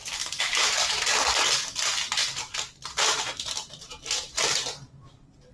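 Plastic foil wrapper of a hockey card pack crinkling and tearing as it is ripped open and handled: a run of irregular crackly rustles that stops about four and a half seconds in.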